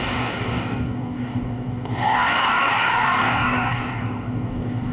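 A woman taking one deep yoga breath: an audible inhale for about a second, then a longer, louder exhale that fades away.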